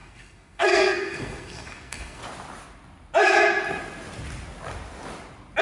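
Three loud shouted calls, evenly spaced about two and a half seconds apart, each ringing on in a large hall, pacing a karate class's techniques in unison.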